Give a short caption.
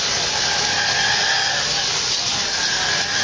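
Small pedestal garden fountain running: a steady splash of water as its bell-shaped jet falls into the bowl.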